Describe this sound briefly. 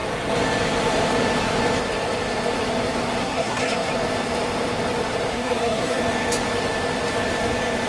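Steady mechanical hum of a cruise ship's machinery while docking.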